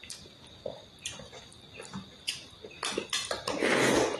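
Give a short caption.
Close-miked mouth sounds of a person eating soft larvae and rice: quiet chewing with many small wet clicks.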